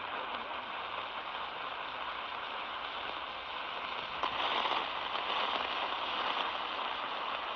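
Steady AM radio hiss and static from an Eton Elite Traveler portable radio's speaker, tuned to a weak AM station between spoken announcements. About halfway through a button clicks and the hiss gets louder as the volume is turned up to maximum.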